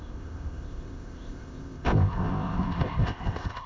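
Steady road and engine rumble inside a moving car. About one and a half seconds in, a car collision breaks in: a loud sudden impact, then a second or so of crunching and rattling metal and debris.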